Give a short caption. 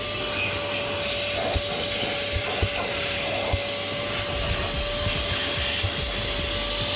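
Vacuum cleaner running steadily, a constant motor whine over rushing suction, with a few small knocks as it cleans a car's interior.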